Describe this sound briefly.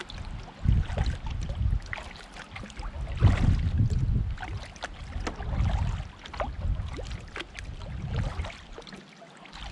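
Canoe paddling: paddle strokes in the water with splashing and dripping throughout, under gusts of wind rumbling on the microphone that come and go.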